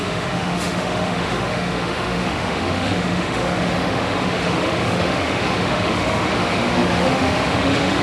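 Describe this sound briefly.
Inside an MTR M-Train electric subway car in motion: a steady rumble of wheels and running gear with a whine from the traction equipment.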